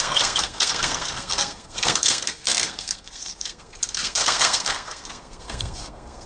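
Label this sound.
polycarbonate roofing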